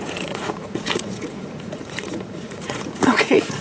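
Handling noise from a red crab-shaped purse, with a few small clicks from its gold metal frame clasp as it is worked at and stays shut.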